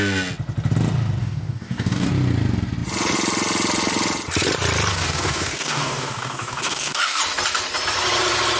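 Motorcycle engines in several short clips cut one after another, changing abruptly every few seconds. An engine revs up at the start, then engines run and rev.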